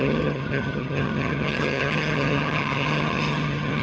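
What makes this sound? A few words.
ATV engines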